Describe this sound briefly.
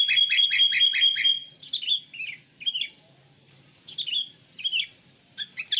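Sooty-headed bulbul (kutilang) singing.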